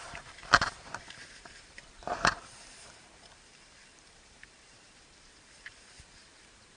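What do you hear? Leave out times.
Camping gear being handled and packed: rustling and scraping of a foam sleeping mat, a backpack and plastic bags, coming in irregular bursts with quiet stretches between.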